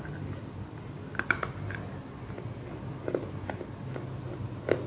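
Crisp crunches of a piece of roasted black Punjab clay (edible mitti) being bitten and chewed. Sharp separate cracks come near the start, twice about one and a half seconds in, again around three and a half seconds, and once loudly near the end.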